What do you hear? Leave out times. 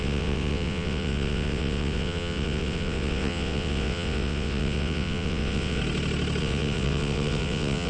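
Mahindra Oja 3140 tractor's diesel engine running steadily under load while pulling a cultivator through the soil.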